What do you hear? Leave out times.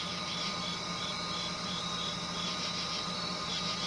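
Night insects chirping in rapid pulsed trains, with now and then a short higher buzz, over a constant low hum.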